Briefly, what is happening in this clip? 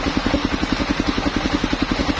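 Engine of a truck-mounted mobile circular sawmill running steadily with a fast even pulse, driving the big saw blade.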